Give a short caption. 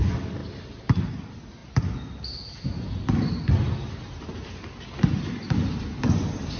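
A basketball being dribbled on a gym floor.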